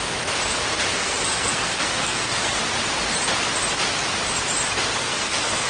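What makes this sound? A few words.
ambience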